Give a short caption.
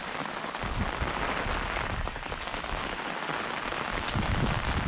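Steady heavy rain falling, with irregular low rumbles coming and going underneath.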